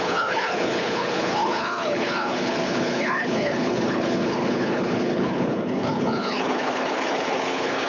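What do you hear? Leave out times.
A tank under way, its engine running at a steady note over a broad noise of travel.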